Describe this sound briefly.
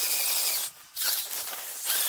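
Brushed electric motors and gear drivetrains of 1/10-scale RC rock crawlers (an Axial AX10 and an Axial Wraith) whining under load in snow. A high-pitched whine rises and falls in pitch with the throttle over a steady hiss, and cuts out briefly several times.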